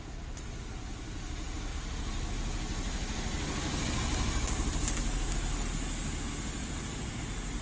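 A low, engine-like rumble that swells to its loudest about halfway through and then eases off, with a few faint clicks near the middle.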